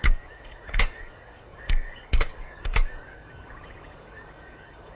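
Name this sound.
shotgun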